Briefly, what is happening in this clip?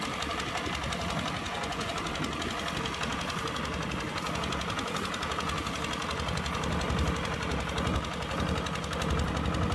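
Kubota tractor's diesel engine running steadily while pulling a plow, with small swells in loudness.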